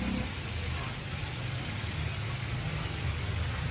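A steady low engine rumble, like a vehicle idling nearby, over the hiss of chapli kababs frying in a large pan of deep oil.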